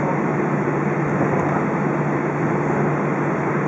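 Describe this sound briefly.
Airbus A320 cabin noise heard from inside the cabin with the engines running at a steady setting: an even rushing sound over a constant low hum, with no rise or fall.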